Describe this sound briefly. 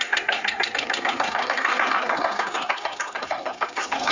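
Farm tractor engine running as it drives past close by towing a trailer.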